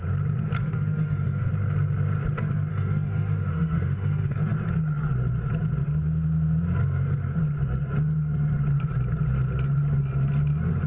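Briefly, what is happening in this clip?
Engine of a small off-road vehicle running steadily as it drives over a rough dirt track, its pitch wavering and dipping briefly a few times with the throttle.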